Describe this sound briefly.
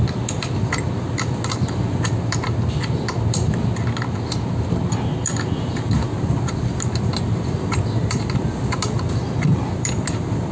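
Light, irregular metallic clicks and clinks of a wrench working the bolts of a brass pressure washer pump head as they are tightened.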